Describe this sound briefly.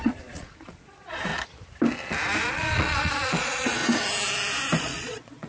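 A farm animal calling.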